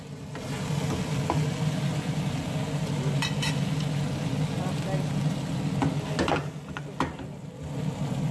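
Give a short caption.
Shell-on shrimps sizzling as they fry in butter in a metal pan, with scattered clicks and scrapes as they are stirred.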